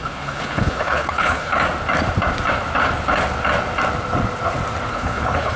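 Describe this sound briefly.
A tram's wheels clattering across a tram–railway diamond crossing.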